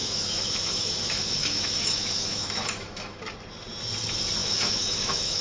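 A steady high hiss that thins out about three seconds in, comes back and then cuts off, with scattered small clicks and rustles from hands handling the front-panel connector cables at the motherboard header.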